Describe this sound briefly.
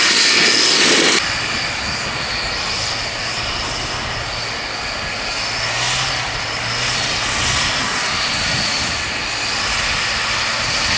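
Buran 640 snowmobile's two-cylinder two-stroke engine running as it drives through deep powder.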